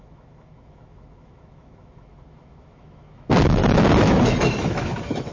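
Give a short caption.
Steady low background noise.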